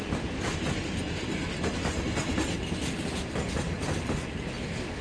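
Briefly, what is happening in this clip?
Subway car running, heard from inside the car: a steady rumble with a continuous clickety-clack of the wheels over the rails.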